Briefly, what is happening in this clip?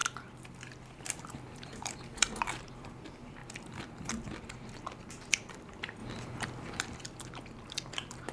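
Close-up mouth sounds of people eating frozen kulfi ice cream bars on sticks.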